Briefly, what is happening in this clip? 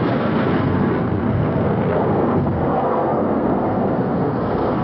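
Sea Sparrow missile launched from a ship.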